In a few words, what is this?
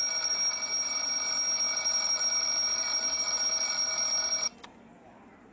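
alarm clock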